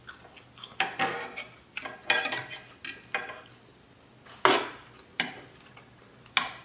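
Metal fork and knife clinking and scraping against a plate, about six or seven separate strokes with short quiet gaps between them.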